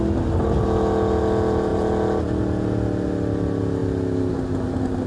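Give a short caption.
Yamaha MT-10's crossplane inline-four engine heard from the rider's seat. It slows with a falling pitch and a few gear changes, runs steadily.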